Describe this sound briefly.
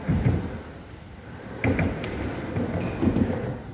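Skateboard riding a ramp.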